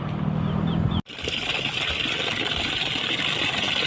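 Irrigation water gushing out of a PVC pipe outlet and splashing into a muddy ditch, a steady rushing that starts abruptly about a second in. Before it, a steady low hum and a short bird chirp.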